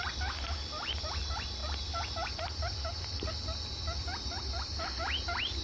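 Small animal chirping: a rapid run of short rising squeaks, about five a second, over a steady high hiss.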